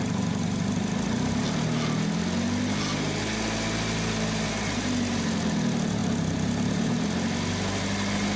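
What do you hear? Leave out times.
2009 Saturn Aura engine running in drive with the wheels turning freely off the ground.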